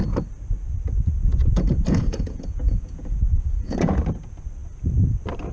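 A small redfish thumping and flopping on a plastic kayak deck as it is swung aboard on the lure, with several clusters of knocks and rattles.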